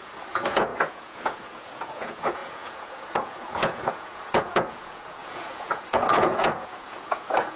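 Irregular knocks and rattles of a corrugated drain-cleaning hose being worked by hand into a kitchen sink's drain pipe, bumping against the pipe and cabinet. There is a short burst of clatter about six seconds in.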